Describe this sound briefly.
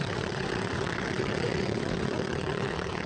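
Go-kart engines running continuously as karts lap the track, with a few short higher-pitched tones over the engine noise.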